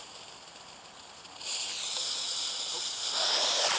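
Homemade fuse rocket, made of fuse wrapped in aluminium foil and electrical tape, firing with a loud high hiss. The hiss starts about one and a half seconds in, grows stronger and cuts off suddenly about two and a half seconds later. A short sharp click comes just at the start.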